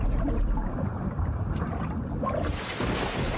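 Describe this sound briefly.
Film soundtrack of a storm: heavy rain with deep thunder-like rumbling.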